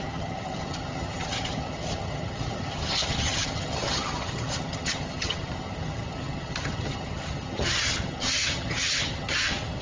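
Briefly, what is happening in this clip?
Hands handling and rubbing a plastic stencil transfer sheet flat onto a canvas: soft scattered crinkles.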